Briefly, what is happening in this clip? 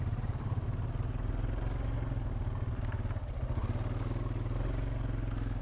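A motor vehicle engine running close to the microphone.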